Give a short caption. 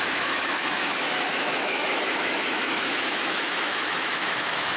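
O-gauge model trains running on three-rail track: a steady noise of wheels and motors.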